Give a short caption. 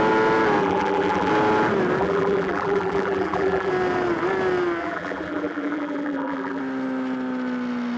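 Sport motorcycle engine at speed on a race track, heard from on board with wind rush.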